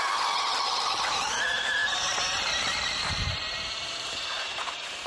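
RC car's motor whining and rising in pitch as it speeds off, with tyre hiss over wet, slushy pavement, fading as it gets farther away.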